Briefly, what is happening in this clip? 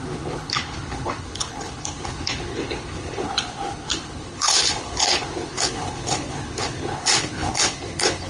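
Crisp fried kerupuk cracker being bitten and chewed with mouth open.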